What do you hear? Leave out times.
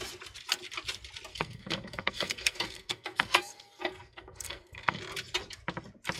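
Gloved hands handling and routing sleeved PC power cables inside a computer case: an irregular run of rustling and many small plastic clicks and taps.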